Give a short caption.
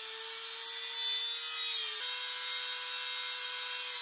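Dremel rotary tool (180 W) switched on and running free.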